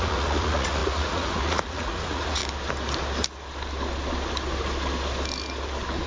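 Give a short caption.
Small forest stream running and splashing.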